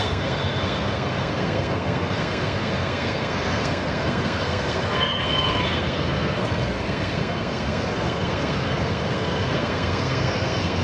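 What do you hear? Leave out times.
Double-stack intermodal freight cars rolling past steadily on steel rails.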